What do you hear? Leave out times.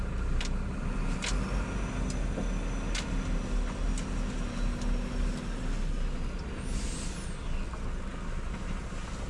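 Diesel engine of an Iveco Stralis truck running steadily at low speed, heard from inside the cab while the truck is reversed into a parking spot.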